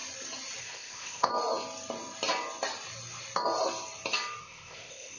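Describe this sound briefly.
A metal spoon scraping and clinking in a cooking pan as food is stirred.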